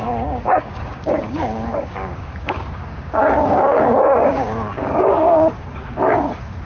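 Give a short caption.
Two Belgian Malinois growling and barking in repeated bursts, with yips, as they leap and tug on a hanging rope toy.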